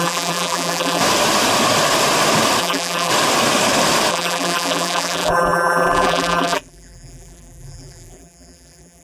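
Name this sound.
rushing noise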